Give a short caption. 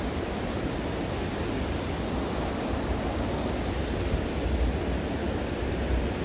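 Steady rushing of a shallow, clear river flowing over gravel and stones.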